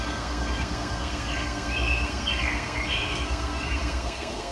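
Outdoor ambience: small birds chirping in short, irregular calls over a steady low rumble.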